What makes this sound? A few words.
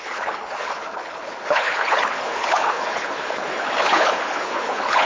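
water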